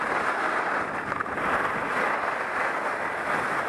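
Skis running over firm groomed corduroy snow, mixed with wind on the microphone: a steady noise with no distinct events.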